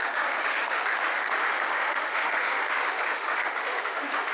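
Audience applauding: many hands clapping together, starting all at once and tapering off near the end.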